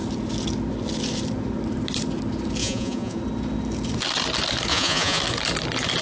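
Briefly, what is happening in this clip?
Crinkling of a foil-lined ramen seasoning packet as it is opened and emptied over the noodles: a few sharp crinkles.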